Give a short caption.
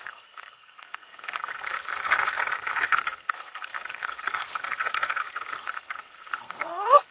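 Mountain bike riding fast down a dirt downhill trail: tyres running over packed dirt and loose stones, with the bike clattering and rattling in uneven bursts.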